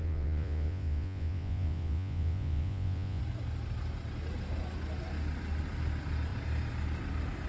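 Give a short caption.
A Toyota passenger van's engine idling: a steady low hum, with faint voices in the background.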